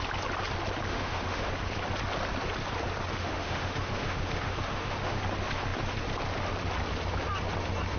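Water splashing and sloshing as a group of lions wades through a river, a continuous churn of many small, irregular splashes.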